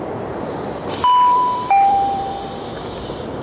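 A ship's passenger elevator, built by Ushio Reinetsu, sounding its falling two-note ding-dong chime: the higher note comes about half a second in and the lower note rings out and fades. A steady hum of background noise runs underneath.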